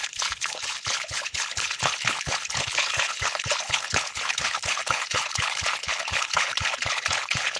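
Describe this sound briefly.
A stream of water pouring and splashing into a muddy puddle at the base of a young kiwi plant being watered.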